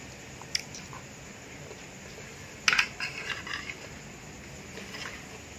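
A metal spoon clinking and scraping on a plastic plate while food is scooped up: a single tap about half a second in, then a cluster of sharp clicks and scrapes about two and a half seconds in.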